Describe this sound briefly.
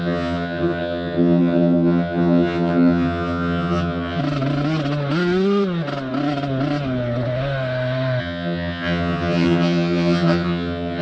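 A dirt bike engine running under the rider as it is ridden over a dirt track, its pitch rising and falling with the throttle.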